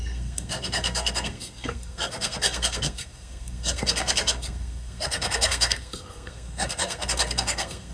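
Scratch-off lottery ticket having its coating scraped off with a pen-like metal scratcher tool, heard as a series of short, faint scratching strokes, one number spot after another.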